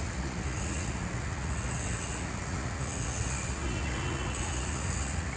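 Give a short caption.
Steady street traffic noise, with faint snatches of people's voices now and then.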